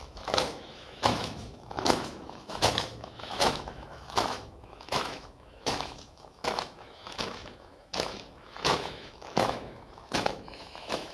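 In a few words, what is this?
footsteps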